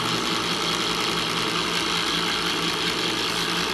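Hamilton Beach electric can opener running with a steady low motor hum as it turns a can and cuts around its lid.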